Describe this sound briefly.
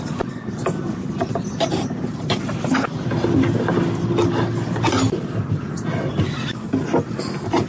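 Scattered light clicks, taps and scrapes of hand tools handled on a wooden workbench while a pine board is measured and marked: a steel tape measure, a metal try square and a pen.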